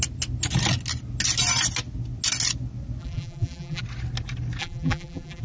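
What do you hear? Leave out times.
Steel parts of a 6T45 automatic transmission's clutch pack clinking and jingling against each other as they are handled.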